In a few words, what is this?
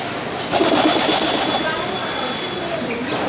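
pigeon wings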